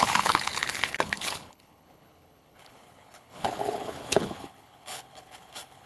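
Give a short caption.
A car tyre crushing things on asphalt.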